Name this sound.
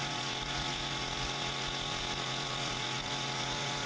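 brush cutter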